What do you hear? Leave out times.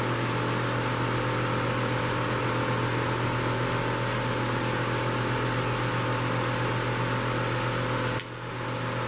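Steady hum and whir of a small electric desk fan running.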